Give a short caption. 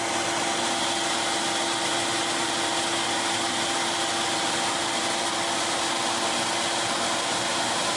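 Workshop machinery: scattered knocks and clanks over a low hum.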